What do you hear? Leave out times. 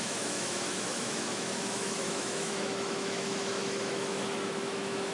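Steady background hum and hiss of a trade-show hall, with a constant low tone throughout.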